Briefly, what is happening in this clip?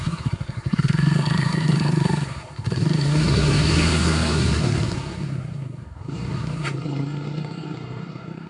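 Hero iSmart single-cylinder commuter motorcycle approaching, passing close by and riding away.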